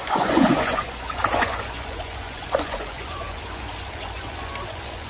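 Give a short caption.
Shallow stream water trickling steadily.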